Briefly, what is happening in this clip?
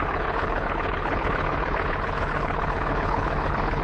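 British Rail Class 40 diesel locomotive approaching under power, its English Electric 16-cylinder turbocharged engine growing louder.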